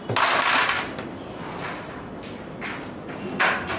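Carrom break shot: the striker cracks into the packed centre carrom men about a third of a second in, and the men clatter as they scatter across the board for about half a second. A few lighter clicks follow as pieces knock the frame and each other, with one louder clack near the end.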